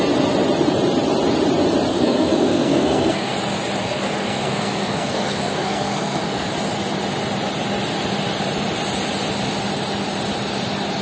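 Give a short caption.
Steady whine and rumble of a parked Boeing 737's auxiliary power unit, mixed with the engines of airport ground vehicles running nearby.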